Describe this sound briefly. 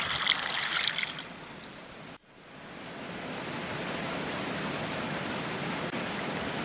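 Waterfall plunging into its rock pool, heard from right in the spray. First come scattered crackling splashes.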